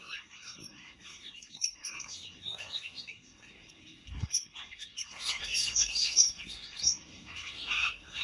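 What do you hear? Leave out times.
Many aviary parrots and smaller birds chirping and chattering together, in dense bursts with quieter gaps between.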